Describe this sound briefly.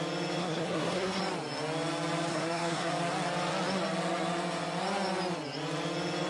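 Small quadcopter drone's propellers buzzing steadily, the pitch dipping briefly and recovering a few times as the throttle changes.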